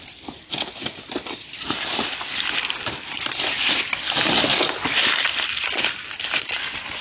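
Dry leaves and twigs crunching underfoot and branches of dense scrub rustling and scraping as people push through it, a steady irregular crackle that starts about half a second in and grows louder.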